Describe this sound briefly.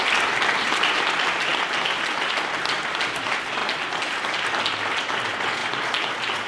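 A roomful of seated guests applauding, the dense clapping slowly fading.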